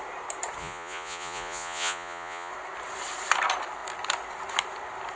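Paper sheets rustling and crinkling as they are handled and folded, in short scattered rustles and soft clicks over a low hiss.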